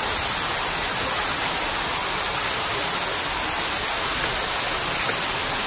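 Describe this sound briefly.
Stream water rushing steadily, an even hiss of water with no breaks.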